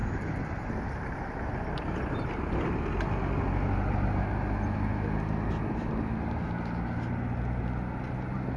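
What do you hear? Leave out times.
City street traffic heard from a moving bike: car and pickup engines running and passing close, with a steady low rumble from wind on the microphone.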